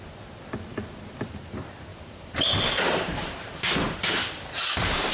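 A door opens with a short squeak about two and a half seconds in. Then a man blows hard into his cupped hands several times, breathy hissing puffs, warming his hands against the cold.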